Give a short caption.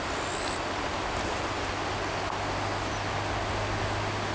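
Shallow river rapids rushing steadily.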